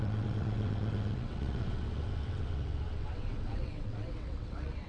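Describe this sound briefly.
A fishing trawler's diesel engine running under way.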